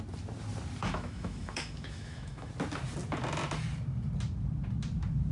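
Scattered clicks and light knocks from someone moving about in a boat's cockpit, over a low steady rumble. A sharp knock about half a second in is the loudest, with smaller ones around one and a half and two and a half seconds in.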